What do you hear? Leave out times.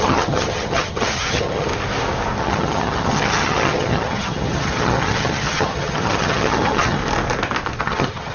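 Hands rubbing and squeezing a black leather biker jacket: a steady crinkly rustle of the leather.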